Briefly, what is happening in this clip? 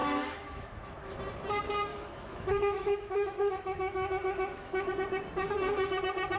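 Truck horns tooting in quick repeated short blasts of one steady pitch as convoy lorries pass, over the low running of their diesel engines.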